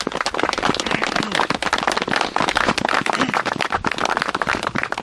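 Small crowd applauding: a dense patter of hand claps that starts suddenly.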